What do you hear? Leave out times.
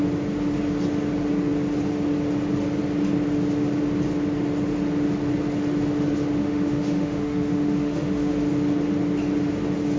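Steady machine hum, like a ventilation fan, running unchanged throughout.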